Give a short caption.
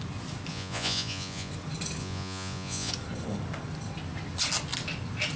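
Adhesive tape being pulled off a roll and torn in short, scratchy rips, quiet.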